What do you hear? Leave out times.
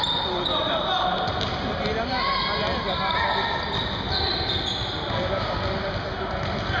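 Basketball bouncing on a hardwood gym floor during play, with players' voices echoing through a large hall.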